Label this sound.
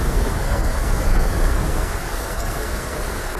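wind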